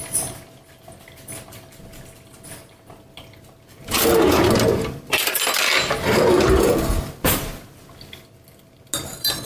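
A wooden kitchen drawer being pulled open and metal utensils rattling inside it as a spoon is taken out, in two noisy stretches from about halfway in. Near the end a metal spoon clinks against a ceramic coffee mug as it goes in to stir.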